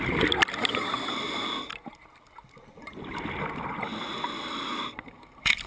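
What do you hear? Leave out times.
A scuba diver breathing through a regulator underwater.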